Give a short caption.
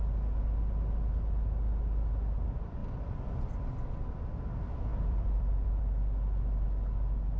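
A MAN TGX semi truck under way.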